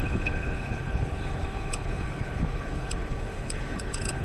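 Tugboat's diesel engine running steadily: a low rumble with a faint steady whine over it, and scattered light ticks.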